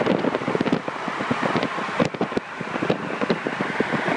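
BMW F80 M3's twin-turbo inline-six running, heard from close behind the car, with heavy wind buffeting and crackling on the phone's microphone.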